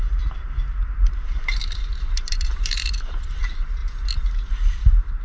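Close handling noise on a body-worn camera: scraping and rustling over a steady low rumble, with a cluster of short, hissy bursts in the middle.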